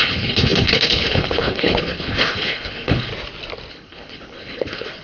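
Running footsteps crunching on leaf-strewn ground, with an airsoft rifle and kit knocking and rattling, in an irregular flurry of knocks that is loudest in the first half and thins out after a sharp knock about three seconds in.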